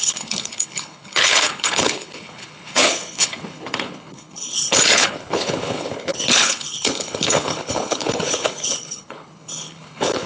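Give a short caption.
Takeaway sushi packaging and tableware being handled at a table: rustling with sharp knocks and clinks.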